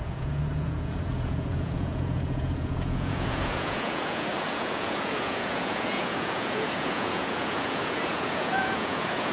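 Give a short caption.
Car engine and road noise heard from inside the cabin while driving along a dirt road.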